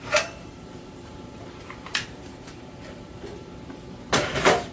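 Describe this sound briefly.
Charcoal briquettes clinking and settling in a kettle grill's metal charcoal basket, just poured from a chimney starter.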